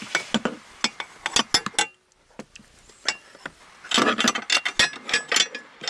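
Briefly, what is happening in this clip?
Steel seat-extender bracket clinking and clicking against the seat's metal mounting bracket as it is handled into place.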